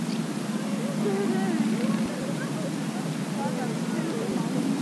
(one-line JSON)
{"title": "Neringos sav., Lithuania - Sand Dunes", "date": "2016-07-26 18:37:00", "description": "Recordist: Saso Puckovski\nDescription: Sunny day at the peak of the dune, about 40m from the Sun Dial. Tourists, wind and bush crackling noises. Recorded with ZOOM H2N Handy Recorder.", "latitude": "55.29", "longitude": "20.99", "altitude": "40", "timezone": "Europe/Vilnius"}